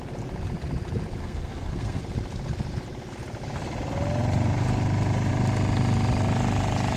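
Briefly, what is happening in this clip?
Small outboard motor on a dinghy running under way, with wind buffeting the microphone.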